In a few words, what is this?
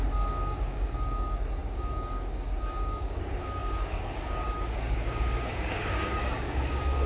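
reversing alarm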